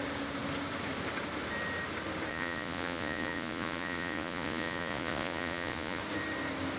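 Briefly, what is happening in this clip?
Large Cat 385BL hydraulic excavator working, its diesel engine running steadily with the pitch drifting up and down as the hydraulics take load, amid general construction-site machinery noise.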